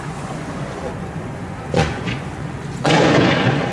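Two explosive bangs during street clashes: a sharp crack about two seconds in, then a louder blast about a second later that echoes and dies away over most of a second.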